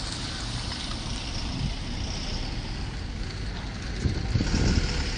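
Sinotruk HOWO sewage suction truck running, a steady low mechanical rumble with wind on the microphone, swelling louder about four seconds in.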